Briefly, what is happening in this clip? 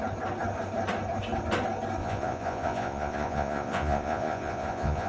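A steady mechanical hum, like a small electric motor running, with a few light clicks on top.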